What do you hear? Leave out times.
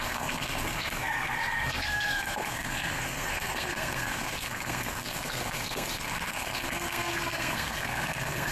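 Chicken adobo bubbling and sizzling in its sauce in a steel wok, with a wooden spatula scraping and knocking against the pan as the pieces are turned.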